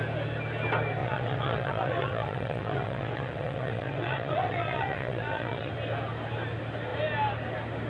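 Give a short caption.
A large crowd talking and calling out all at once, over a steady low engine hum.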